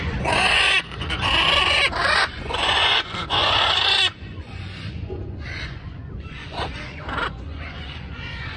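Blue-and-yellow macaws squawking: about five loud calls in quick succession in the first half, then fainter, scattered calls.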